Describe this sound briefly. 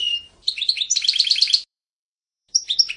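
European goldfinch singing.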